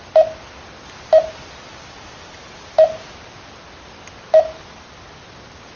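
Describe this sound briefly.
Garmin dezl 760 LMT sat-nav giving its touchscreen key tone: a short single-pitch beep for each tap as the menus are stepped through.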